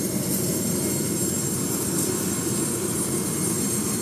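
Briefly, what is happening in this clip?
Jet engine noise from a KC-135 Stratotanker's CFM56 (F108) turbofans on the ground.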